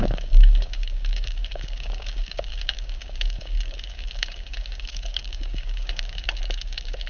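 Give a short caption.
Underwater ambience heard from a camera below the surface at a coral reef: a muffled, steady wash of water with scattered faint clicks.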